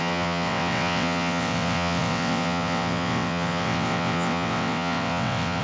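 John Deere 8295RT tracked tractor's six-cylinder diesel engine running steadily under load as it drives past pulling a reversible plough.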